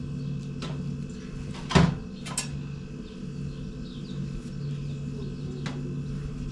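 Metal skewers and a metal tray clinking and knocking as raw meat is threaded onto kebab skewers: one sharp knock about one and a half seconds in, a lighter one just after, and a few faint clicks. A steady low hum runs underneath.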